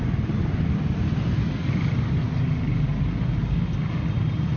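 Street traffic, a steady low rumble of motorbikes and cars going by.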